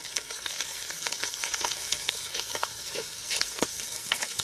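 Sliced onions, curry leaves and green chillies sizzling in hot oil in a clay pot. A metal spatula stirs them, scraping and tapping against the pot in many quick, irregular clicks over the steady hiss.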